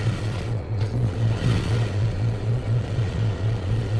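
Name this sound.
sewing machine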